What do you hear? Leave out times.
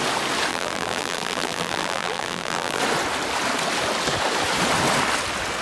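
Small sea waves lapping and splashing against a pebble and rock shore.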